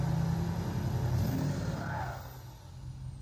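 Ford F-350's 6.7 Powerstroke V8 turbodiesel heard at the tailpipe, running and revved once about one and a half seconds in, with a high whistle falling in pitch as the revs drop back. A second rev starts near the end.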